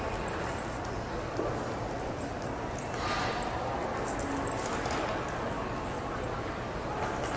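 Steady background noise of an airport terminal: an even hum and hiss with no distinct events.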